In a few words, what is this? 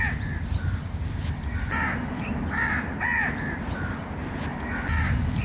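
crow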